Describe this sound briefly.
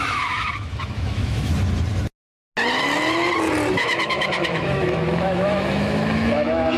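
Holden Commodore wagon doing a burnout: engine held at high revs, rising and falling, over loud tyre squeal. After a short break in the sound, a car accelerates down the strip.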